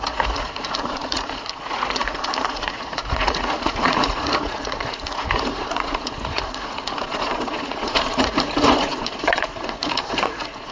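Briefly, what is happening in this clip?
Mountain bike rolling over a rocky dirt singletrack, with the chain and bike rattling in a dense, continuous clatter.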